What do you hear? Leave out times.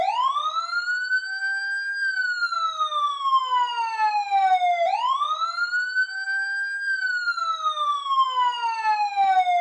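Emergency vehicle siren, loud and close, sounding in a slow wail.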